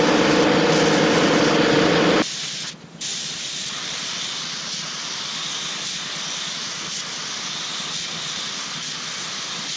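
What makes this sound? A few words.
spray gun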